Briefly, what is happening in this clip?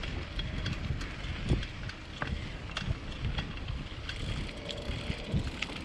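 Bicycle being ridden over a rough dirt trail: a steady rumble of tyres on the ground with frequent rattles and knocks from the bike.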